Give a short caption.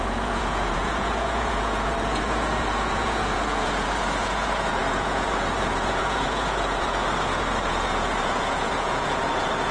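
Heavy diesel equipment running steadily.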